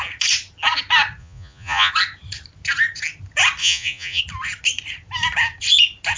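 Pet budgerigar chattering: a steady run of short, quick, scratchy squawks and chirps, several a second.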